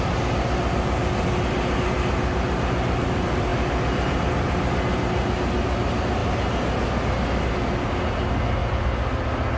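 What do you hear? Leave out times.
Ship's engine-room machinery noise: a loud, steady drone with a low hum, heard from inside the scavenge air receiver of a MAN marine diesel engine.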